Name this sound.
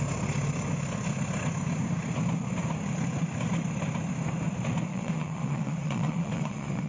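diesel locomotive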